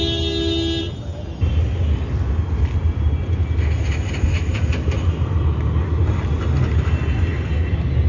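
A vehicle horn honks once, a steady single-pitched blare lasting about a second. After it, a steady low rumble of street traffic continues.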